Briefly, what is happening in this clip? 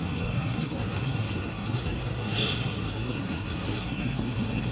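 Outdoor wildlife ambience.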